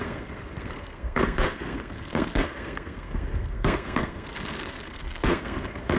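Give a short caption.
Consumer fireworks battery ('4 i 1 Bombebrian') firing shot after shot.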